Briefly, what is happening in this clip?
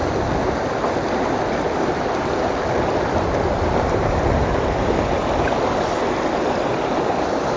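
Steady rushing of a shallow river running over rocks and riffles, an even wash of water noise with an uneven low rumble beneath it.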